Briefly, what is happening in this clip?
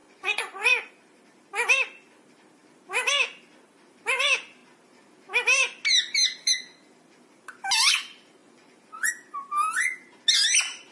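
Alexandrine parakeets calling.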